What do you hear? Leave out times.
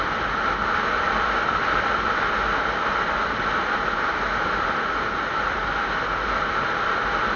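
Steady wind rush and engine drone of a motorcycle cruising at highway speed, picked up by a camera mounted on the bike.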